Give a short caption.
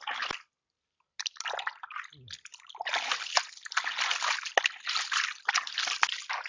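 Muddy water sloshing and splashing in quick, irregular bursts, with some squelching of mud, as a hand gropes in a flooded hole in the ground for catfish.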